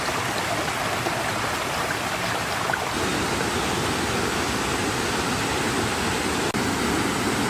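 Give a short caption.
Steady rush of a mountain stream and waterfall pouring over rocks.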